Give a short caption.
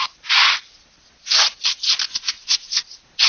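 Handling noise of a phone camera being moved around by hand.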